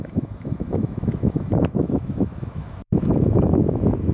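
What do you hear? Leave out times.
Wind buffeting the camera microphone.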